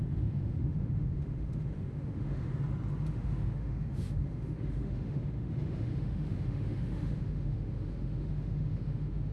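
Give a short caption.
Steady low rumble of engine and tyre noise inside the cabin of a Chevrolet car driving along a road.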